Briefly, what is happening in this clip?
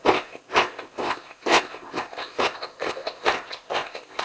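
Close-miked chewing and biting of skewered sausage and rice cake in spicy tteokbokki sauce.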